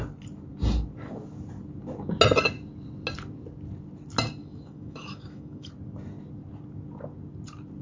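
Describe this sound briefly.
Metal spoon clinking and scraping on a plate as food is scooped up, a dozen or so separate strokes at irregular intervals, with chewing between them. A faint steady hum lies underneath.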